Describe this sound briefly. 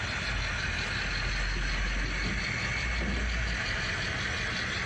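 Model train hopper wagons rolling past on the track.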